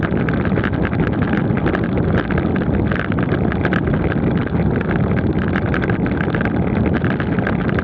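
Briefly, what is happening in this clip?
Wind rushing over the microphone of a road bike's camera at about 25 mph, with steady tyre and road noise and frequent small ticks and rattles.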